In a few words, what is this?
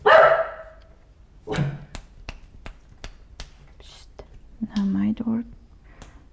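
dog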